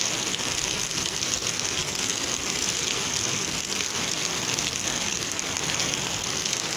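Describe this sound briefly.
Rain falling steadily on trees and wet ground, an even hiss without let-up.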